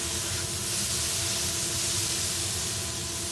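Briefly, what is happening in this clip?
Freshwater shrimp sizzling on a hot teppanyaki flat-top griddle.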